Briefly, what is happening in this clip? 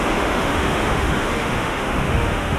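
Ocean waves breaking and washing up the beach in a steady surf.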